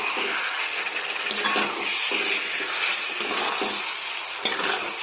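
Mutton pieces and potatoes sizzling in hot oil and masala in a kadai, a steady frying hiss, with a few scrapes of a metal spatula against the pan as they are stirred.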